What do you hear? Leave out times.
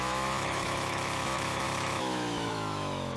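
Kymco AK 550i maxi-scooter's parallel-twin engine heard through a new Akrapovic carbon twin-outlet exhaust, revved while standing. From idle.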